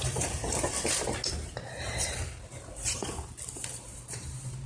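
Nearly silent room tone with faint rustling and a few soft, sharp clicks from a phone being handled and turned, the loudest click about three seconds in.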